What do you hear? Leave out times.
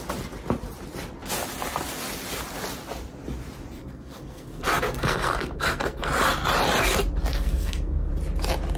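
Paper and plastic packaging rustling and crinkling in irregular bursts, with a paper mailing envelope being torn open and its plastic-wrapped contents handled.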